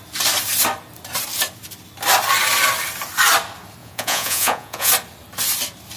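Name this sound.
putty knife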